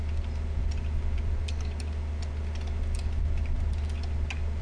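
Computer keyboard being typed on: a scatter of light keystroke clicks over a steady low hum.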